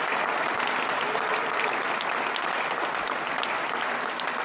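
Audience applauding: many hands clapping steadily, beginning to ease off near the end.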